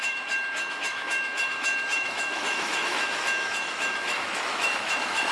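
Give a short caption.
Freight train of covered hopper cars rolling past close by, the wheels clicking and clattering over the rail joints, with a steady high-pitched whine over the rumble.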